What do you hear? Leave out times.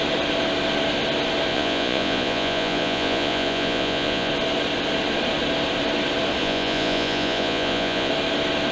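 12 V diesel air heater running.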